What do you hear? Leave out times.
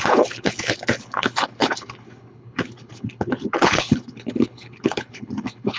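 Plastic wrapping crinkling and a cardboard trading-card box being torn open and handled, giving irregular crackles and rustles.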